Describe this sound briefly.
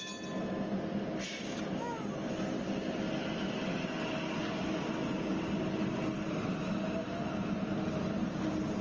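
Translohr rubber-tyred guided tram on Michelin tyres passing close by at low speed: a steady electric drive hum with several held tones over tyre and running noise.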